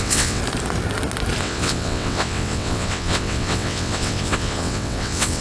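Small wood fire crackling in the sand, with scattered sharp pops, the loudest right at the start.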